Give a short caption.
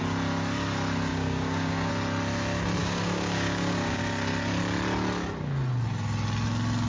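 Mega truck's engine running under load as it grinds slowly through deep mud, its revs rising and falling.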